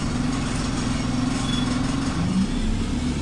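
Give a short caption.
Interior of a single-deck bus on the move.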